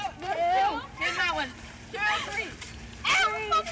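Several girls' excited, high-pitched squeals and shouts, coming in quick waves and loudest about a second in and again near the end, as they reach into ice-cold water for candy.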